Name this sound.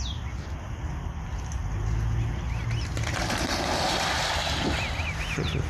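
geese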